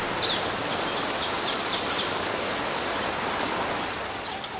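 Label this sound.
stream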